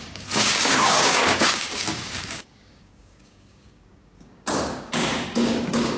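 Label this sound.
hammer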